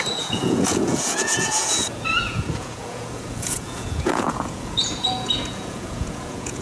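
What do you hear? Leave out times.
Bald eagles calling.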